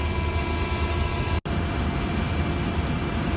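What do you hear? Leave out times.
Helicopter cabin noise.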